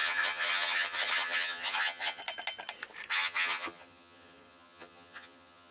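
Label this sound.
chainsaw housing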